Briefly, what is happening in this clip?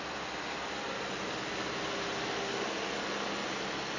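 Farm tractor's diesel engine running steadily and faintly as it tows a track-prep drag down the drag strip.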